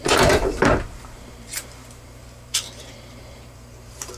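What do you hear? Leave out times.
A 1-ton Harbor Freight arbor press with a Freechex II die punching and forming gas checks from a strip of aluminum roof flashing.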